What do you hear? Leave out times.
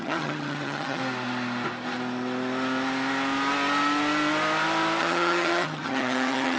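BMW E36 M3 race car's straight-six engine at full racing effort, heard inside the cabin.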